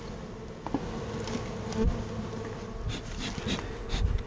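Honeybees buzzing steadily around a hive entrance, with a few small clicks and a low thump about two seconds in.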